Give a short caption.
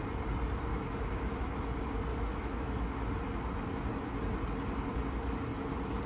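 Airbus A220-300 cabin noise.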